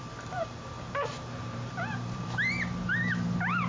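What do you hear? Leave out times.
Newborn Dachshund–Jack Russell cross puppy whining in short, high-pitched squeaky cries that slide up and down in pitch, calling for its mother after crawling away from her.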